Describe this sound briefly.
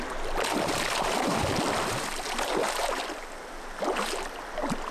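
Fast river current rushing and gurgling close to the microphone.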